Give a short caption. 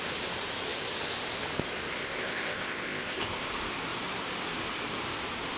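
Mountain river rushing over rocks.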